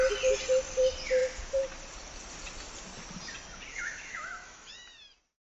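Jungle bird calls: a quick run of low repeated notes on two alternating pitches for about the first two seconds, then several higher calls that slide downward. The sound fades and stops about five and a half seconds in.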